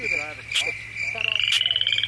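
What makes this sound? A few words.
frog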